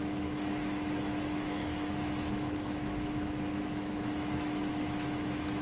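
A steady background hum, one held low tone with a fainter higher one, over even low noise.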